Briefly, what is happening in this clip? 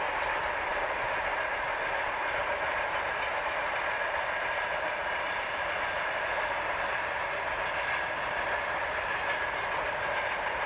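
Freight train wagons rolling along the track, with steady ringing tones in the rolling noise.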